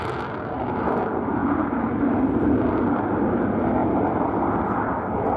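Jet roar of an F-35A Lightning II's single Pratt & Whitney F135 turbofan at takeoff power as the fighter lifts off and climbs away. It is a loud, steady roar with a deep rumble and swells slightly about two seconds in.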